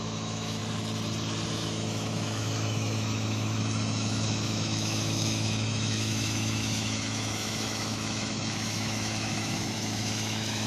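Portable fire pump engine running steadily under load, feeding two hose lines whose water jets are spraying, with a steady hiss over the engine note.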